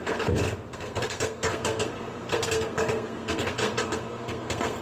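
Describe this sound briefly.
Microwave popcorn popping in its bag inside a running GE JES2051SN4SS microwave oven, over the oven's steady hum.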